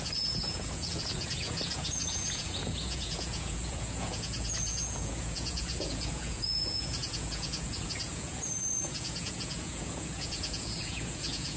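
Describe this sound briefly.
Morning birdsong and insects.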